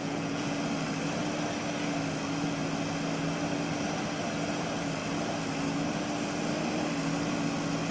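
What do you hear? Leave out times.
Diesel engine of a JCB backhoe loader running steadily under load while the rear backhoe arm digs through concrete rubble.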